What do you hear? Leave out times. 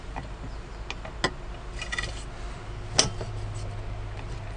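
Metal clinks and clatter as a hot sandwich maker is filled and clamped shut.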